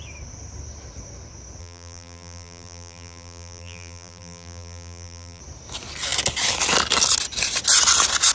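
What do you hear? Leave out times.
Sandpaper rubbed by hand in fast back-and-forth strokes inside the metal bore of a VW TDI vacuum pump housing, smoothing out scratches where the rotor vanes run. The rasping comes in three spells.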